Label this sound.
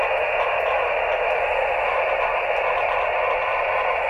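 radio transceiver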